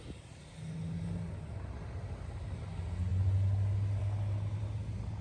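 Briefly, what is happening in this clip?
Pickup truck engine pushing snow with a Boss V-plow, a low rumble that grows louder and works harder during two stretches.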